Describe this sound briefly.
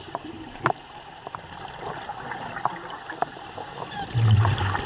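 Muffled underwater noise from a scuba dive.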